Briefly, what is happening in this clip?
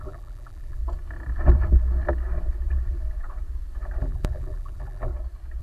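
A wooden outrigger sailing canoe moving under sail, with water rushing and splashing along its hull and float over a steady low rumble. Irregular knocks and slaps come through.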